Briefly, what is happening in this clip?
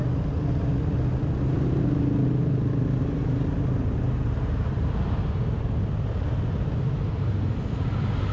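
Motorcycle engine running steadily with road noise while riding in traffic, a constant low hum.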